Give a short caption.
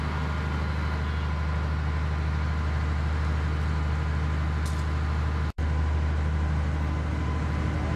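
Steady low drone of a large engine running at constant speed on heavy construction machinery.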